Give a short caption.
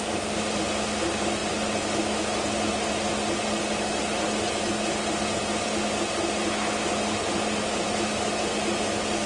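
Weingaertner rotor lathe running steadily while machining a progressive cavity pump rotor.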